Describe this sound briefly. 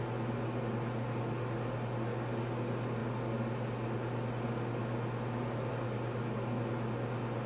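Bathroom ceiling exhaust fan running with a steady low hum.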